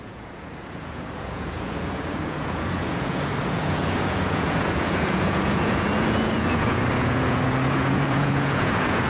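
A vehicle engine running under a rushing noise that swells steadily louder throughout. About halfway in, a low hum with a slowly rising pitch comes in.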